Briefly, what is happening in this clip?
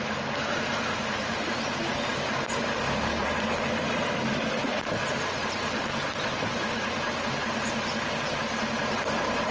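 Diesel engine of a Mercedes-Benz Unimog running at low speed as the truck crawls through deep mud, under a steady hiss.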